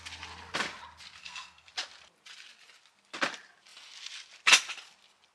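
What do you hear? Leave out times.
Camping gear being handled and set down in a tent: a storage crate and a bag knock down in several short thumps.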